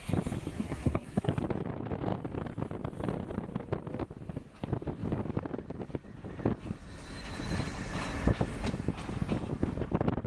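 Running vehicle noise with irregular wind buffeting on the microphone, heard from a vehicle pacing a steam train.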